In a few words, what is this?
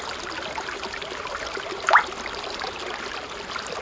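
water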